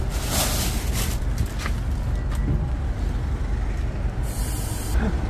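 Black plastic bag rustling and crackling as it is handled and set on a wooden shelf, under a steady low rumble of nearby traffic. About four seconds in there is a short, high hiss lasting under a second.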